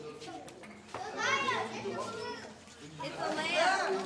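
Children's voices at a party: high-pitched calling and chatter that the recogniser could not make out as words, loudest a little over a second in and again near the end.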